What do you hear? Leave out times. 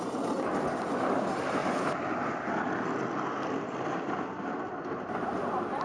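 A horn sounds a held note.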